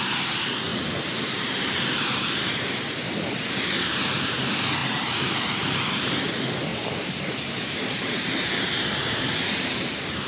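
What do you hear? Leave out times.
A Kränzle K7 pressure washer's high-pressure water jet spraying onto car paintwork and wheels, rinsing off traffic film remover with a steady, loud hiss.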